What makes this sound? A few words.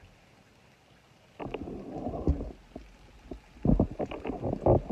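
camera handling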